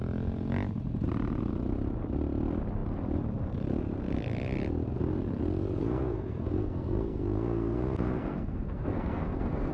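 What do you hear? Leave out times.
Dirt bike engine running under changing throttle, its pitch rising and falling over and over.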